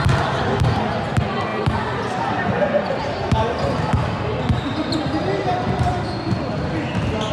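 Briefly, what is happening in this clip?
Volleyball being struck and bouncing on the court in a large sports hall.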